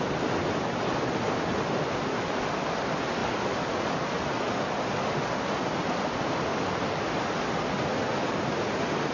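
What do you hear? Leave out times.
Fast river rapids rushing over rocks, a loud, steady, unbroken sound of whitewater.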